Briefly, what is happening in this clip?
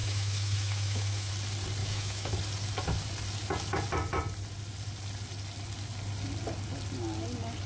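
Vegetables sizzling in hot oil in a frying pan as a wooden spatula stirs them, with a steady low hum underneath.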